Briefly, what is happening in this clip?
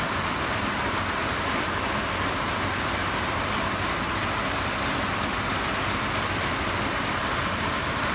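Tân Việt engine-driven rice threshing machine running steadily as bundles of rice stalks are fed into it: a constant mechanical drone under a dense, even rushing hiss.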